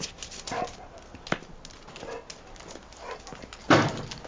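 American Staffordshire terrier giving a few short barks and yips, the loudest about four seconds in, among scattered clicks.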